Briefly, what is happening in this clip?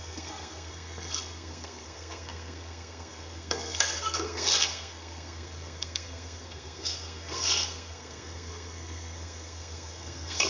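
Metal spoon scraping and clinking against the inside of an aluminium cooking pot as thick chicken and potato masala is scooped out, in repeated bouts of scrapes, over a steady low hum.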